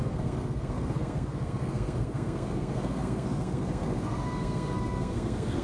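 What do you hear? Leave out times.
Royal Enfield Classic 350's single-cylinder engine running steadily under way, with road and wind noise and surrounding traffic.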